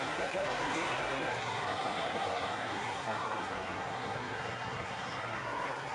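Tilt-tray truck's engine running steadily at low speed as the truck drives slowly past, a steady low hum.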